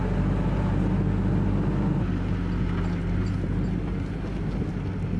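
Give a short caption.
JCB forklift engine running under load and revving up a little as it carries a pallet of plasterboard.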